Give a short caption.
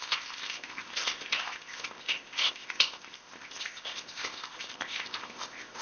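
Month-old Cane Corso puppies eating minced raw meat from a stainless steel feeding pan.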